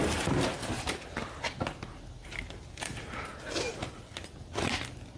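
Plastic packaging crinkling and rustling by hand as a hair extension is pulled from its sleeve, with a few sharper crackles about half a second, a second, and four and a half seconds in.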